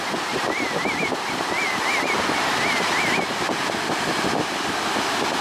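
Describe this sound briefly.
Small surf breaking and washing in the shore break, a steady rushing wash of water, with wind buffeting the microphone.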